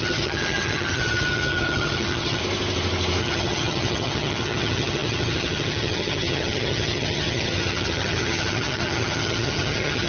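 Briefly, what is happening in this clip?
Pressure-washer pump motor running steadily, with a high-pressure water jet hissing and spattering against the side of a truck as it is washed down.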